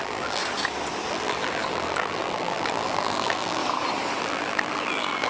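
Steady road and wind noise of a moving car, with a few faint clicks and a short high chirp about four and a half seconds in.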